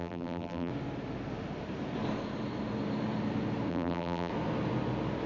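Diesel engine of a Hino semi-truck tractor running steadily under load as it pulls a loaded chip trailer, heard from inside the cab along with tyre and road noise.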